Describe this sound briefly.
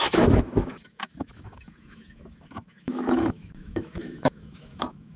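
Metal clicks and knocks from the hydraulic oil tank's cover, spring and filter being handled.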